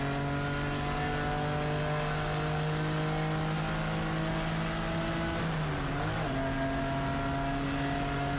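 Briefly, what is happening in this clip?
BMW E36 race car engine heard on board at full effort, its pitch repeatedly climbing under acceleration and dropping through gear changes and braking.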